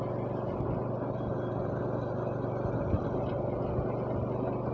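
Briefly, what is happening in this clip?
Vehicle engine running steadily at cruising speed.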